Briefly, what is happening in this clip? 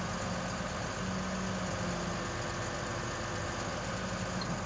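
GMC C8500 knuckle-boom truck's engine idling steadily.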